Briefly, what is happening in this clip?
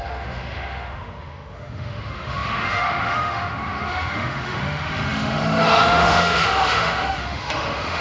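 Car drifting.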